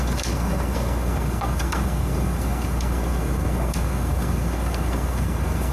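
Scattered light plastic clicks and taps, several irregularly spaced over a few seconds, as a ribbon cable is pressed down into its connector in the printer's top cover, over a steady low hum.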